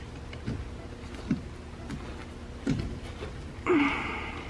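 Small, faint clicks and taps of steel parts as a 1911A1 pistol frame is handled and its internal parts are worked into place against spring pressure. A short, breathy vocal sound, like a grunt of effort, comes about four seconds in and is the loudest thing.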